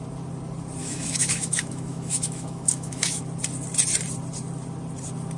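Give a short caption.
Paper slips and a sheet of paper being handled and folded, rustling and crinkling in many short bursts over a steady low hum.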